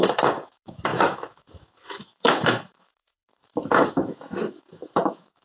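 Power tools being handled and moved on a wooden table: a series of about six separate clunks and rattles, each lasting a fraction of a second, with short silences between them.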